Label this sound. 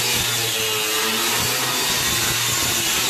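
power saw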